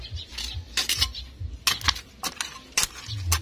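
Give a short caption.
A hand tool digging and scraping into gravelly soil, with many sharp, irregular clinks and scrapes as it strikes the pebbles.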